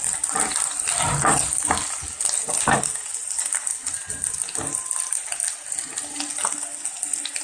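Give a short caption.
Sliced onion sizzling in hot oil in a pan, frying until it turns red, while a wooden spatula stirs it with repeated scrapes and knocks against the pan.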